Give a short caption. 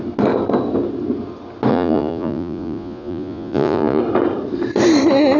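Aerial fireworks shells bursting overhead: a series of sharp bangs at irregular intervals, each trailing off in a rumbling echo.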